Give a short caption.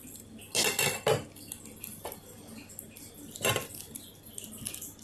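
Metal putty tin and lid clinking and knocking as they are handled.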